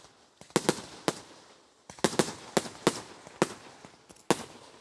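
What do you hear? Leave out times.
Fireworks going off in quick succession.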